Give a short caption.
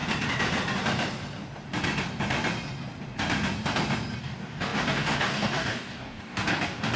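Norfolk Southern double-stack intermodal freight train rolling past.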